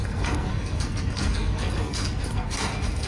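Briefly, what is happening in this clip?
Metal wire shopping cart rolling across a hard store floor: a steady rumble and rattle from the wheels and basket, with scattered clicks and knocks.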